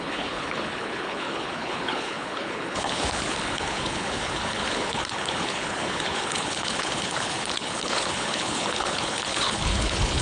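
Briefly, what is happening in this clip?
Wood fire crackling and popping in a stainless steel fire pit, sharp irregular pops over a steady hiss.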